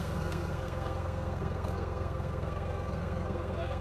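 Vehicle engine idling steadily, an even low hum with no change in pitch or level.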